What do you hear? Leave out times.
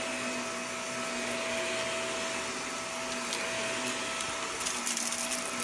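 Shark upright vacuum cleaner running on carpet, its motor a steady whine.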